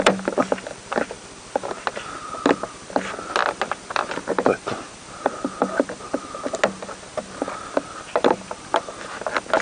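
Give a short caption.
Hard plastic car-door trim being pushed and snapped into its groove by hand: a run of irregular sharp clicks and knocks.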